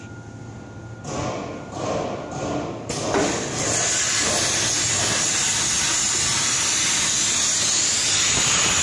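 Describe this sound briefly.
Kasry CNC table plasma cutter.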